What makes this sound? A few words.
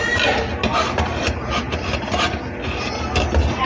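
knife on can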